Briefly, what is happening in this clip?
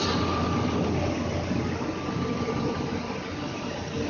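Machinery of a small wheat flour mill running: roller mills, their motors and the air-conveying fans and pipes together make a steady mechanical din with a faint steady whine.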